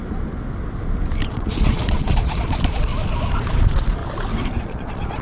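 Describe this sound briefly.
Wind rumbling on the microphone over open water.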